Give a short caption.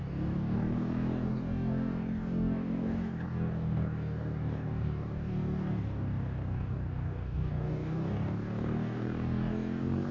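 Motorcycle engine under way, its pitch climbing and dropping back over and over as it pulls and eases off, over steady wind and road noise.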